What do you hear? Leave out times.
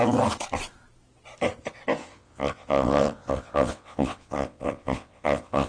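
Boxer dog "talking": a string of short, grumbling, growl-like vocalizations in reply to its owner.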